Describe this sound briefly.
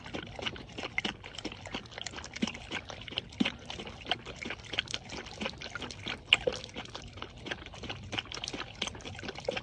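Dog drinking water from a plastic bottle held to its mouth.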